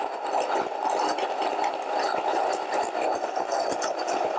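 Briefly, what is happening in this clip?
Komo Fidibus Classic electric stone grain mill running steadily, its corundum-ceramic stones grinding grain into flour. The motor noise carries a dense, continuous crackle from the grinding.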